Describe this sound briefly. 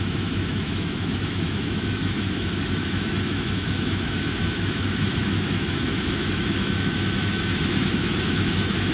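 John Deere X9 1100 combine harvesting canola: its six-cylinder diesel engine and threshing machinery run with a steady deep hum and a faint higher whine that comes and goes. The sound grows gradually louder as the combine draws near.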